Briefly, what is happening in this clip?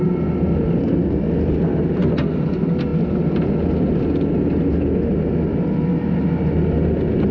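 Takeuchi TL250 compact track loader's diesel engine running steadily under load, driving a hydraulic brush cutter through tall grass and brush, with scattered sharp ticks of debris.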